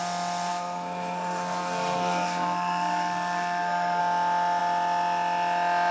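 Truck-mounted mobile feed mill running: a steady machine drone with several fixed humming tones, dipping slightly about half a second in.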